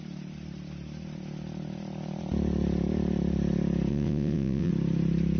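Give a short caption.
A motor engine running steadily.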